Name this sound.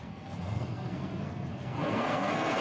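race car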